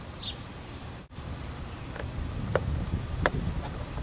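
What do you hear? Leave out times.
Hand-fitting of a Jeep Cherokee XJ's overhead dome light.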